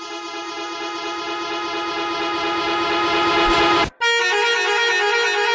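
A long, steady train-style horn blast, growing louder, cuts off about four seconds in. A second, higher-pitched horn tone starts right after.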